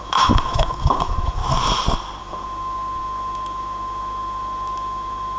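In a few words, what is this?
handling noise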